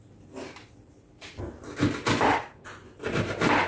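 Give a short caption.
Kitchen utensil clatter: a wooden spatula scraping cooking fat out of a tin and knocking against a nonstick frying pan.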